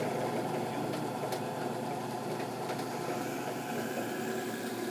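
Craftsman drill press running steadily, its bit boring slowly down through a wooden block to make an axle hole.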